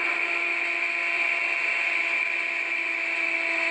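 Engine and propeller drone of a small passenger plane in flight, heard inside the cabin: a loud, steady hum with a high whine over it.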